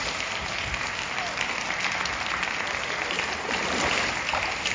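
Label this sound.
water splashing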